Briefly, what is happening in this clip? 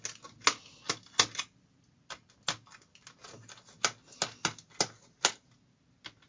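Irregular sharp clicks and taps of hands handling the metal and plastic parts inside the opened underside of a Dell Studio 1535 laptop, around its cooling heatsink and fan, with a couple of brief pauses.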